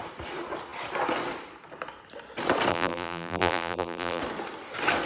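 Rustling and light knocks of packaging, in irregular bursts, as boxed squid jigs are taken out of a shopping bag and handled on a table.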